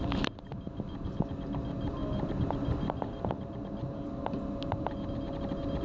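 A door latches shut with a sharp click about half a second in, followed by a steady mechanical hum and rumble with scattered light clicks from the 1911 Otis traction elevator's machinery.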